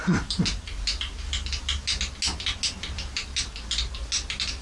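Hand-cranked table handwheel of a SIEG milling machine being wound along, giving a quick, irregular run of light clicks, several a second, as the table traverses towards the end of its travel. A brief falling vocal sound comes twice just after the start.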